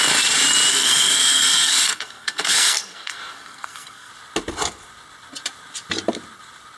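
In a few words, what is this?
hammer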